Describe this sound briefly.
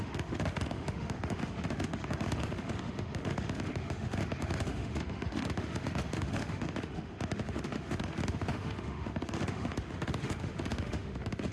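Fireworks display: aerial shells bursting in a dense, unbroken barrage of bangs and crackles.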